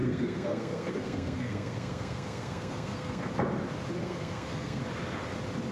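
Room noise of a hall: indistinct, distant voices over a steady noisy background with a thin hum, and one short knock about three and a half seconds in.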